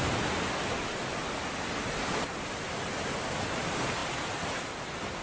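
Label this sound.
ocean waves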